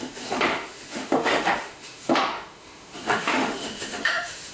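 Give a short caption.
Wooden top bars of a top bar hive being set down and pushed together, knocking and clattering against each other and the wooden hive body in a string of irregular knocks.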